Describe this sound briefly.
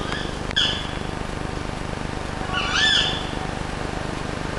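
An owl calling.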